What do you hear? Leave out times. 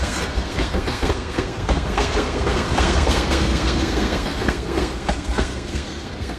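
Freight cars rolling past, their steel wheels clicking over the rail joints in an uneven run of sharp clicks over a steady rumble.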